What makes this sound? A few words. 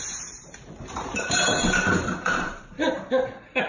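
soda maker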